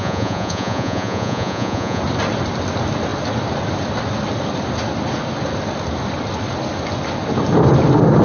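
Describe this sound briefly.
Steady rain falling.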